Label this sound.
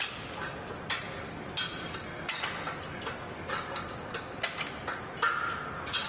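shrinker-stretcher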